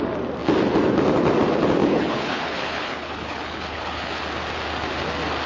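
Fireworks going off in a dense, continuous racket of noise. The loudness steps up just under a second in.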